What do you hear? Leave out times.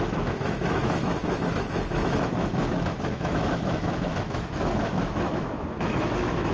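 Freight cars of a passing mixed freight train rolling by close at hand: a steady loud rumble with wheels clacking over rail joints.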